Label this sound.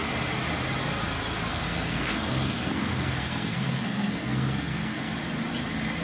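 background hum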